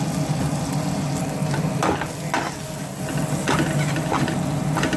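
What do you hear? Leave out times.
Minced garlic frying in a metal pan, a slotted metal spatula scraping and tapping against the pan as it is stirred, with frequent sharp clicks over a steady low hum.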